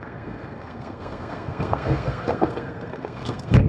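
A fifth-wheel trailer's storage compartment door slammed shut: one solid thud as its slam-shut latch catches, near the end. Before it come a few faint knocks and handling sounds.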